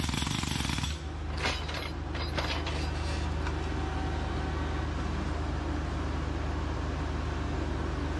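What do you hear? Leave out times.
Hydraulic breaker on a Bobcat E26 mini excavator hammering rock, over the steady run of the machine's diesel engine under load. The hammering breaks off briefly a few times and starts again.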